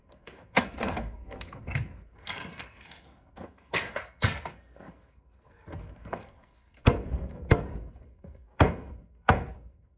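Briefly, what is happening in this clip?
Sledgehammer blows driving a pressure-treated 6x6 sill into place, heard as clusters of heavy thuds.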